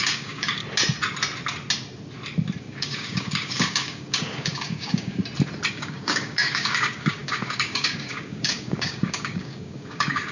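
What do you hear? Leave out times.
Cairn terrier puppy eating quickly from a metal bowl: a steady run of irregular clinks, rattles and scrapes against the bowl.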